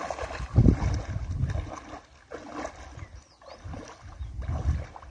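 Water sloshing and splashing as a fishing drag net is hauled through knee-deep pond water by people wading in it, in uneven surges.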